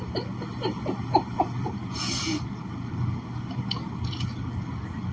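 Firm homemade ice cream being scraped out of an ice cream maker's bowl: a quick run of short scrapes and taps in the first two seconds, a brief louder scrape about two seconds in, then a few faint ticks.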